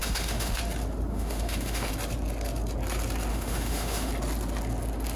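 Plastic wrap crinkling and rustling as it is handled: a few sharp crackles in the first second, then softer rustling.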